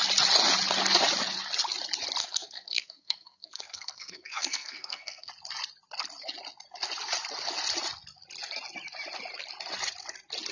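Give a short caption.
Hound puppies splashing and sloshing through a shallow muddy puddle, water splattering as they run, wade and tussle.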